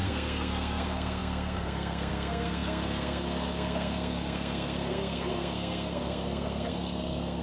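TruCut C27 gas-powered reel mower's small engine running steadily while mowing, loudest as it passes close at the start, then a little quieter as it moves away.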